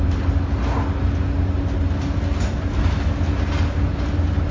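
Interior noise of a single-decker bus on the move, heard from the passenger cabin. There is a steady, deep engine and road rumble, a constant hum, and a few light rattles.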